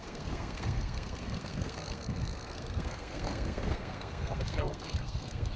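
Wind buffeting the microphone over the sea at a rock reef, a steady rumbling rush that swells and eases. A short burst of voice comes about four and a half seconds in.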